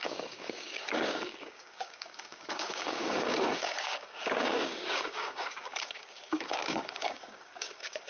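Irregular light taps and scuffles as a kitten bats a small treat across a wooden floor, with rustling swells in between.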